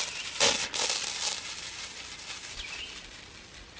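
Pump garden sprayer's wand nozzle hissing as it sprays a fine mist onto tomato plants. It comes in strong surges for the first second and a half, then carries on as a softer hiss that fades.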